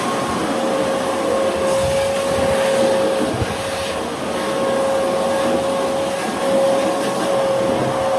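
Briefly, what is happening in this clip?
Canister shop vacuum running steadily, a constant rush of air with a steady whine, as the floor is vacuumed clean of debris.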